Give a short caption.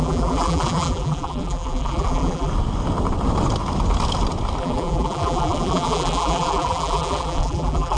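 A Trek Session 9.9 downhill mountain bike ridden fast over rough, rocky trail, with wind buffeting the camera microphone. The frame and chain rattle and clatter constantly over the rocks.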